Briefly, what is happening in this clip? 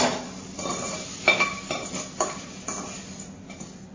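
A metal spatula scraping and knocking against a stainless-steel kadai as sautéed vegetables and paneer are scraped out into a bowl: about seven irregular sharp knocks with scraping between them.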